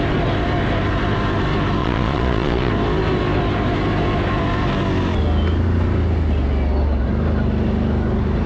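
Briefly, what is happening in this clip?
A 1000 cc ATV engine running under way, its pitch rising and falling gently with the throttle.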